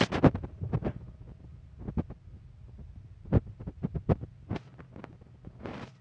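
Irregular knocks and bumps from a handheld camera being moved and handled, over a low steady hum.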